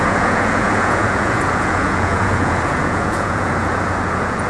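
DR1A diesel multiple unit standing at the platform with its diesel engine running steadily, a continuous low hum.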